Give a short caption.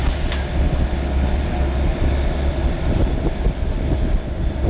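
LeeBoy 8515B asphalt paver's diesel engine running steadily close by, buffeted by heavy wind rumble on the microphone, with a few knocks and clanks from work at the paver.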